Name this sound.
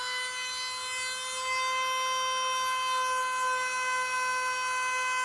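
motor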